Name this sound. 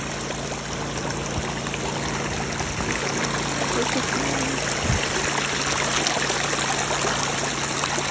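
stream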